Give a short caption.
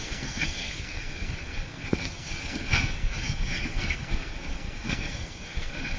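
Mountain bike riding along a wet dirt track: a steady rumble of wind on the microphone and tyres rolling on the gravel, with a few light clicks and rattles from the bike over bumps.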